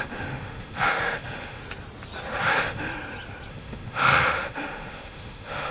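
A person breathing heavily, with loud ragged breaths about every second and a half.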